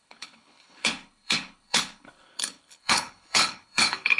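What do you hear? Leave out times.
Hand hammer striking a red-hot iron cross on an anvil, forging out its arms, each blow ringing bright and metallic.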